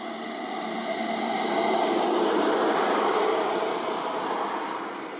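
A vehicle passing by: a rising and then fading rush of road noise, loudest about two and a half to three and a half seconds in.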